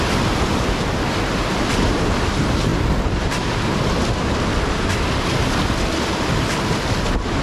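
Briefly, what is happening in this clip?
Creek whitewater rushing steadily around a raft running rapids, with wind buffeting the microphone.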